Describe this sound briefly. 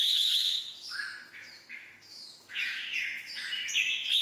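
Red-whiskered bulbul calling repeatedly.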